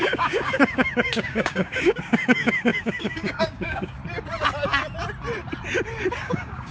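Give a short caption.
Laughter, in quick runs of short repeated bursts with brief pauses between them.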